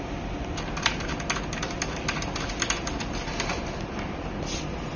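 Light, irregular clicks and taps of metal bolts being handled and threaded by hand into the mounting plate on the back of an elliptical trainer's display console, bunched in the middle of the stretch.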